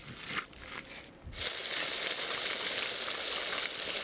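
Soft crunching rustle of a marinated chicken piece being pressed into a crushed crumb coating. About a second in, this gives way suddenly to a loud, steady sizzle of breaded chicken pieces deep-frying in hot oil.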